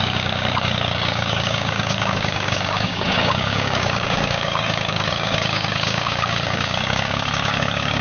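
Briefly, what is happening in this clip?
Small motor of a miniature DIY tractor running steadily, broken by two brief drops.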